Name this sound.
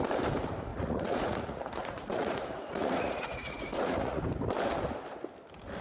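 fireworks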